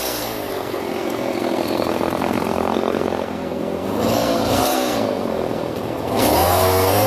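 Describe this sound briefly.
Stihl two-stroke chainsaw cutting into a wood log, its engine pitch dropping and climbing again several times as the throttle is eased and squeezed.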